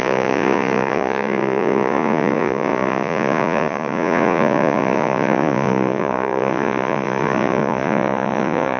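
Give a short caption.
Fire-brigade rescue helicopter's turbine engine and rotor running loud and steady as it sets down on the landing pad and keeps turning on the ground.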